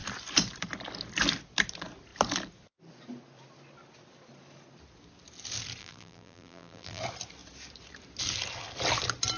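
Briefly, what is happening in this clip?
Slime being squeezed and kneaded by hand: wet squishing with dense crackling and popping clicks. Several different slimes in turn.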